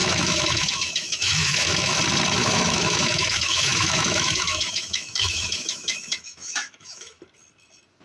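Sewing machine running steadily as it stitches a long seam through cotton fabric, with a brief break about a second in. The machine slows and stops about four and a half to five and a half seconds in, followed by a few light clicks. The long, heavy stitch is a gathering line meant to be pulled into pleats.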